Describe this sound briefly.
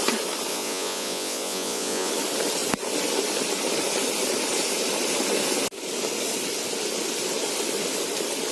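Egg masala gravy sizzling and frying in a large aluminium pot while a metal ladle stirs and scrapes it.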